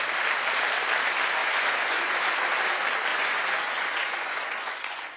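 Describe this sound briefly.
Audience applauding.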